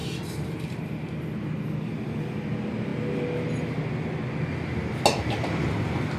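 Steady low rumble of workshop background noise, with one sharp metallic clink about five seconds in as a part is handled in a metal washing bowl.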